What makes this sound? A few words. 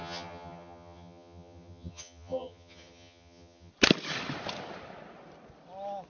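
shotgun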